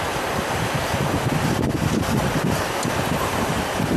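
Steady road and wind noise from a moving car, with irregular low wind buffets on the microphone in the middle.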